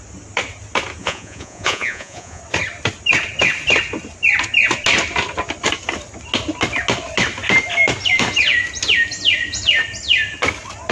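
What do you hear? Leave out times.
Sticks and bamboo poles knocking and clacking in sharp, irregular clicks as they are handled and lashed onto a frame.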